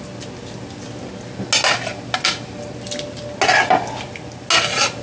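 Metal kitchen tongs clicking and clattering against a plate and the rim of a pot while chicken pieces are moved into gravy: a few short, sharp clinks about one and a half, two and a half, three and a half and four and a half seconds in, quiet between them.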